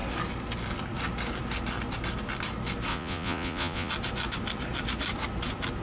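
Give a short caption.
Sandpaper rubbing by hand inside the wheel-arch opening of a plastic scale-model truck body: faint, quick scratchy strokes.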